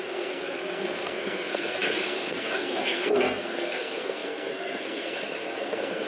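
Shower water running steadily in a small bathroom, with scattered small splashes and drips, and one brief louder knock or splash about three seconds in.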